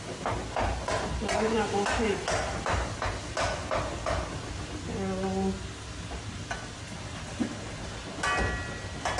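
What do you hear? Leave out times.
Spatula scraping and tapping in quick runs against a nonstick frying pan as ground meat is stirred and browned, over a steady sizzle.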